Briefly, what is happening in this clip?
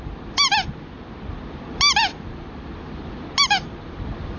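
Squeaky rubber toy ball squeezed again and again.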